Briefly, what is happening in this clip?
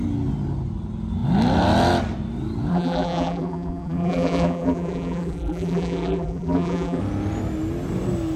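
Rock bouncer buggy's engine revving hard in repeated rising and falling bursts as it claws up a steep rock-and-dirt hill climb.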